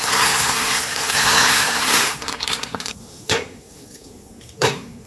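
A plastic zip-top bag crinkling as dried dog food is shaken out of it into a pot of hot water, for about three seconds. Then a metal spoon stirring in a stainless steel saucepan, knocking against the pot three times.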